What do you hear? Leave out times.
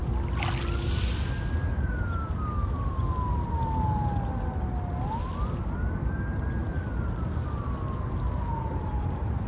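An emergency-vehicle siren wailing.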